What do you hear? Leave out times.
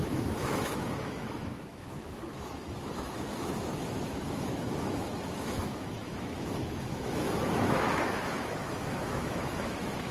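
Sea waves breaking around boulders and washing up over a pebble shore, a continuous wash that swells and falls back in slow surges.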